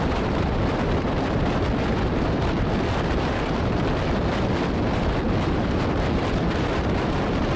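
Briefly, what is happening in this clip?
Steady, heavy wind rushing over the microphone of a camera moving along an open road, over the low rumble of the vehicle carrying it.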